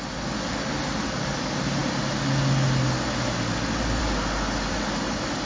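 Low steady background rumble and hum, swelling a little about halfway through, with the deepest rumble strongest near the end.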